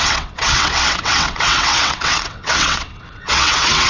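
Cordless electric ratchet whirring in a string of short bursts, then running steadily from about three and a half seconds in, as it backs out the valve spring compressor after the new valve keepers are seated.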